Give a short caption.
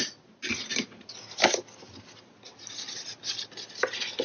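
Edges of a paper piece being inked with short, sharp rubbing strokes.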